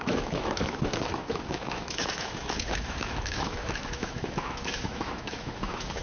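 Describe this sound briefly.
Hoofbeats of a ridden horse on soft arena footing, a run of dull knocks that are loudest as the horse passes close and grow fainter as it moves away.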